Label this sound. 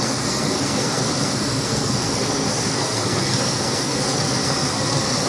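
balloon burner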